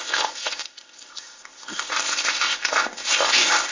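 Crinkling and rustling of a small parcel wrapped in brown paper and clear plastic as fingers handle and pick at the wrapping, stopping for about a second before starting again, with one sharp louder crinkle near the end.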